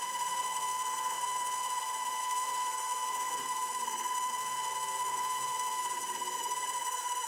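Steady high-pitched whine from the motor of a CNC rotary axis used as a micro lathe spindle, spinning an aluminium rod at speed while it is spot-drilled. The pitch holds one even tone throughout.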